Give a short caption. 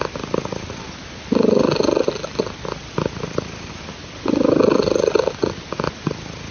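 Calico cat purring close up while being petted.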